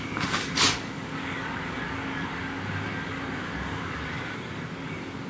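A few sharp knocks in the first second as the wooden slat table is handled, then faint, steady rubbing as a rag wipes along the glued slats, over a low steady hum.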